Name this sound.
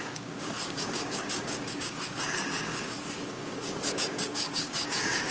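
colored pencil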